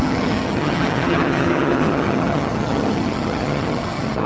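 Steady rumble and hiss of distant construction-site machinery at high-rise apartment buildings going up, swelling a little about one and a half seconds in.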